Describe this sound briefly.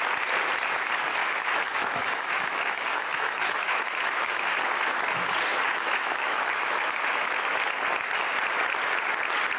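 Audience applauding steadily.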